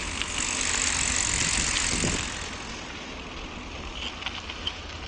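Steady rushing noise over a low rumble: wind on the camera microphone while a mountain bike rides over dirt.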